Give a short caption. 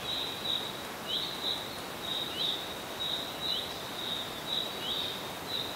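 Forest ambience of birds chirping.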